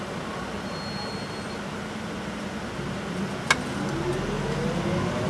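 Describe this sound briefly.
Inside the cabin of an Isuzu Erga city bus under way: its four-cylinder diesel and torque-converter automatic transmission run steadily.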